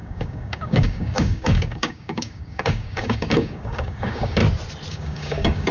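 Plastic retaining clips on a Ford Transit's interior door panel popping loose one after another as a panel removal tool pries the panel off the door. The panel knocks against the metal door. The sharp clicks and knocks come irregularly, several of them loud.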